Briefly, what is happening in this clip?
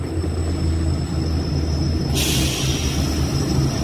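A Class 66 diesel-electric freight locomotive's two-stroke V12 engine runs with a steady low throb, growing louder as it draws a container train closer.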